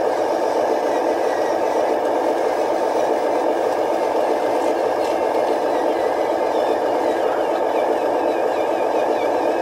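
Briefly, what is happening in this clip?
Simulated truck engine sound from a radio-controlled dump truck, running steadily at an even level, thin in the bass as from a small speaker.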